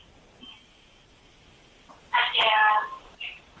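A single brief high-pitched call, under a second long, about two and a half seconds in, coming faintly over the video call.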